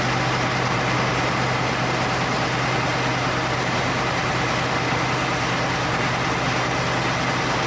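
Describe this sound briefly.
A vehicle engine running at a steady idle, a low even drone with a faint steady high whine over it.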